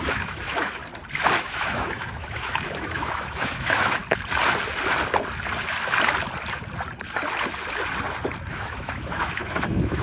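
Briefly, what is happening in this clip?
Water splashing and rushing along the hull of a 12-foot wooden Whitehall sailing skiff under way, in uneven surges, with wind gusting on the microphone.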